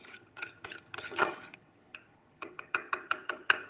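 Plastic spoon stirring a runny paste in a plastic bowl, clicking and tapping against the bowl's sides. Scattered taps at first, then after a short pause a quick run of taps near the end.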